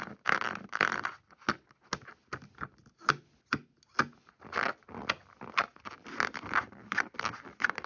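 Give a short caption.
Hands rubbing and squeezing a filled latex balloon, the fingers scraping over the rubber in spells of rapid strokes with short pauses between them.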